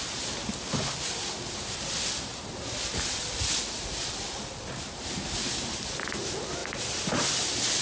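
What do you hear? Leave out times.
Dry hay rustling and crackling as armfuls are pulled off a pile and shaken loose onto the ground, in uneven surges.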